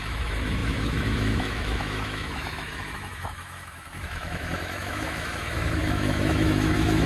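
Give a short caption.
Suzuki Bandit 600's inline-four engine running with its carburettors out of balance.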